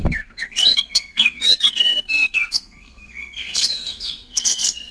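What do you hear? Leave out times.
Oriental magpie-robin (kacer) singing: loud bursts of quickly varying whistled notes mixed with rapid clicking chatter, broken by short pauses.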